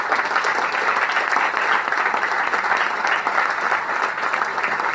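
A small audience applauding: a steady patter of hand claps that starts suddenly and keeps an even level.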